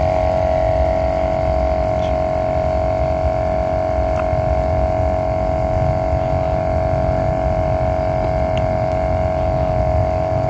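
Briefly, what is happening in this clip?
A steady hum holding one constant mid-pitched tone, over a low rumbling noise.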